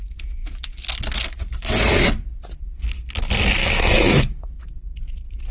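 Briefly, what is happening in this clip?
Velcro (hook-and-loop) circles being ripped off a Velcro-covered board one at a time.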